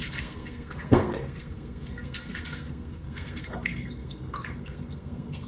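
Water dripping and splashing back into a stainless steel bowl of ice water as blanched broccoli florets are lifted out of it, with a louder knock about half a second in.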